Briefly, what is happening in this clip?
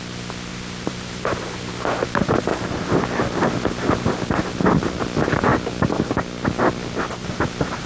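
Steady electrical hum with irregular clicks and crackles.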